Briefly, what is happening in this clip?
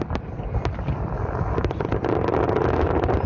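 Fireworks display: a dense, continuous run of bangs and crackling pops from bursting aerial shells.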